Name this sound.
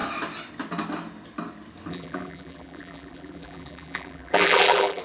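pot lid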